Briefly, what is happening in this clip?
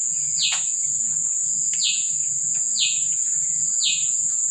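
Steady high-pitched insect drone.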